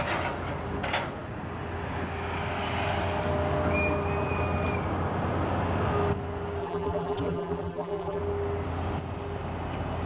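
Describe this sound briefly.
Caterpillar 320L hydraulic excavator working: its diesel engine runs under load with steady hydraulic whine.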